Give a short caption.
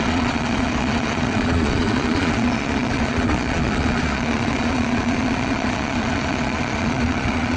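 Mack LEU garbage truck running steadily while its Labrie Helping Hand automated side-loader arm grabs a recycling cart, lifts it and dumps it into the hopper. The empty plastic cart knocks sharply a few times.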